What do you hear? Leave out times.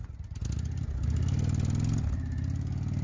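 Indian cruiser motorcycle's 111-cubic-inch V-twin pulling away from a stop.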